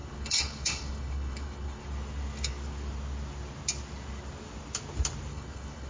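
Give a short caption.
Scattered sharp metallic clinks and taps, about nine of them at uneven intervals, from hand work on metal parts while a starter is being fitted, over a low steady hum.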